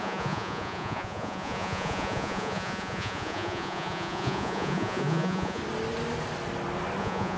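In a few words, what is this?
car engine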